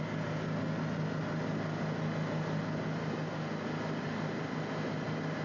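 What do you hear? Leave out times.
Outboard motor of a small tender boat running at speed, with water rushing in its wake.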